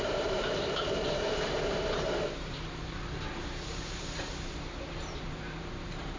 Beixing St., West Dist., Chiayi City - Lamb noodle shop
in the Lamb noodle shop, Traffic sound
Chiayi City, Taiwan